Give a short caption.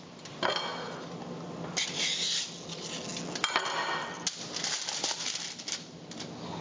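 Aluminium foil crinkling and rustling in irregular bursts as it is handled and folded up around a slab of meat, with a few sharp clicks of kitchen handling.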